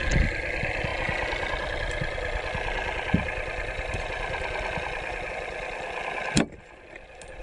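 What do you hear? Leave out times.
Muffled underwater sound picked up through a camera housing: a steady engine drone from a boat motor carried through the water.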